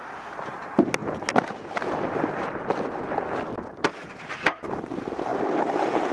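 Snowboard sliding down wet, packed snow past a metal gutter rail: the board's base scraping and hissing over the snow, with sharp knocks and clacks of the board from about a second in. A brief thin whine comes near the end.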